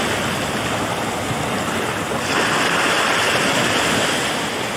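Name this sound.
ocean waves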